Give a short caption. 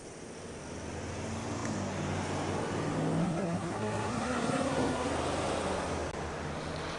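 A motor vehicle passing on the road.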